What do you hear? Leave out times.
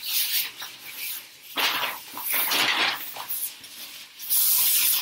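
Nylon rain fly of a dome tent rustling in a series of swishes as it is lifted and spread over the top of the tent.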